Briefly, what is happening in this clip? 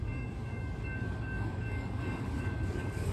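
Freight cars rolling past at a grade crossing: a steady, continuous rumble of rail cars on the track. A crossing bell rings steadily over it.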